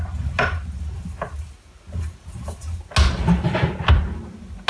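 Small metal lathe's carriage and milling attachment being moved by hand: a low rumble with several sharp metal clicks and knocks, the loudest two about three and four seconds in.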